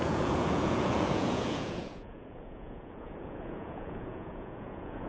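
Ocean surf washing up the beach as a steady rush. About two seconds in it turns abruptly quieter and duller.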